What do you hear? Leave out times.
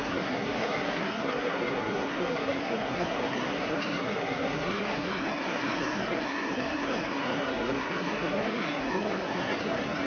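Road-paving machinery laying tarmac, its engines running steadily in a dense, even noise without breaks.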